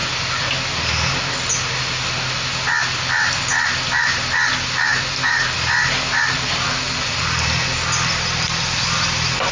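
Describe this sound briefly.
Crow cawing.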